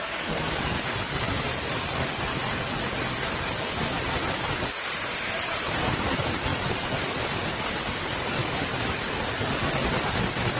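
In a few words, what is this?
angle grinder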